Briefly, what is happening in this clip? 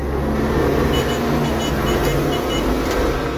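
City street traffic heard from a car: a steady low engine rumble and road noise, with cars and a motorcycle passing.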